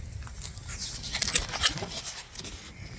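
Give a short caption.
A steady low rumble, as of wind on the microphone.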